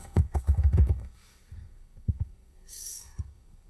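Typing on a computer keyboard: a quick run of keystrokes in the first second or so, then a few single clicks, with a short hiss about three seconds in.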